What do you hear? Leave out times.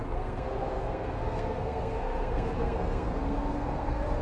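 Hong Kong MTR East Rail Line R-train electric multiple unit, heard from inside the car, pulling away from a station.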